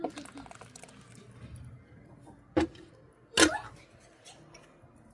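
Two sharp knocks about a second apart, the second louder and briefly ringing, over a faint low hum.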